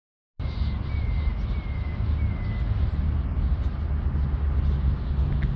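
Street ambience with a steady low rumble of traffic, starting abruptly about half a second in. A few faint short high chirps sound in the first few seconds.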